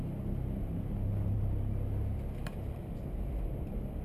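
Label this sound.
airsoft gun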